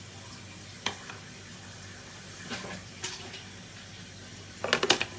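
Water pouring into an aluminium pressure cooker of frying beef bones, onions and tomatoes, over a steady low hum. There are a few light clicks, then a quick run of sharp metallic clatters near the end.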